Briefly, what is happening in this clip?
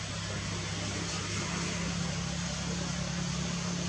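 An engine running steadily.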